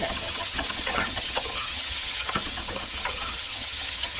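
Long beans, potato and shrimp sizzling in oil in a metal pot as they are stirred, with a steady hiss and the spoon clicking and scraping against the pot every so often.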